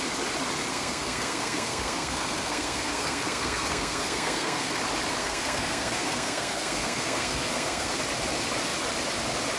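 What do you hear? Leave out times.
Mountain stream rushing over the lip of a waterfall and splashing down between boulders, heard close up as a steady, unbroken wash of water.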